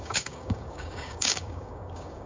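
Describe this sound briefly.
Dry wooden sticks being snapped by hand into kindling.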